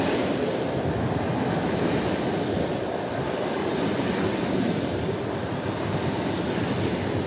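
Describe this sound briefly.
Suburban electric train pulling into a station.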